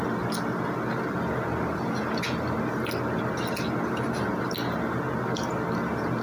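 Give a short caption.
Close-up eating sounds: chewing, with scattered small clicks of plastic cutlery against a plastic meal tray.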